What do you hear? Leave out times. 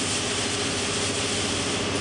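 Conveyors and feeders of a green chili pepper vision-sorting line running: a loud, steady machine hum over a noisy whir.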